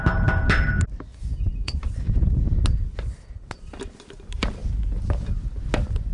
Firetower, Ouabache State Park, Bluffton, IN, USA - Climbing the fire tower and petting a dog (sound recording by Tyler Boggs)
Sound recording by Tyler Boggs. Climbing up the fire tower at Ouabache State Park, Bluffton, IN. Recorded at an Arts in the Parks Soundscape workshop at Ouabache State Park, Bluffton, IN. Sponsored by the Indiana Arts Commission and the Indiana Department of Natural Resources.